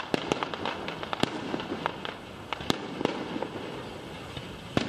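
Aerial fireworks going off: irregular sharp bangs and crackling pops from the bursting shells, a few louder reports among many smaller cracks, over a steady background hiss.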